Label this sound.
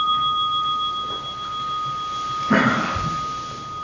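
bell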